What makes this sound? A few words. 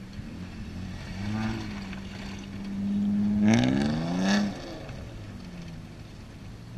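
car engine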